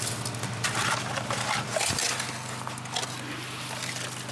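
Shovels digging into soil and gravel in a trench, with several short scrapes and crunches as the blades bite in, over a steady low engine hum.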